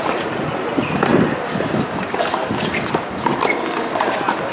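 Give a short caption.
Tennis balls struck by racket strings in a baseline practice rally on a hard court.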